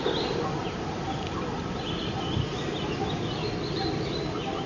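Steady outdoor background noise with faint, short high-pitched animal calls, a few of them clustered around the middle.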